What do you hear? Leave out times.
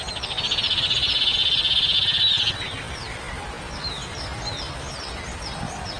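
Common iora singing short sweeping chirps and whistled notes.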